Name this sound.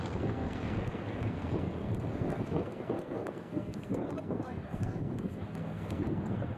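propeller aircraft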